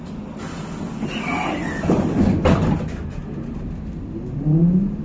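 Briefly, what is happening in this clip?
Inside a ZiU-682 trolleybus.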